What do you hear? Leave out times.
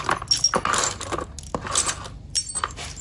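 Stiff brush scrubbing small steel engine parts in a tray of liquid, with bolts, nuts and washers clicking and clinking against each other and the tray.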